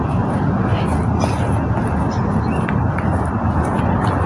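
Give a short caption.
Steady rushing wind noise buffeting the phone's microphone outdoors, starting suddenly and holding even throughout.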